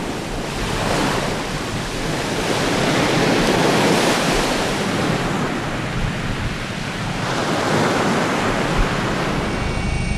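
Sea waves surging up a shore strewn with volcanic pumice stones and washing back, swelling three times. Near the end a steady engine-like hum comes in.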